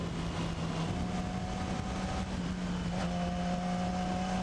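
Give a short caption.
Yamaha inline-four sportbike engine running at a steady cruise, with heavy wind and road noise over the microphone.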